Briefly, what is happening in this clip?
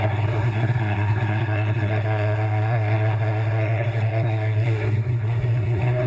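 BMW E36 325's M50 straight-six race engine at full load, heard from inside the cabin.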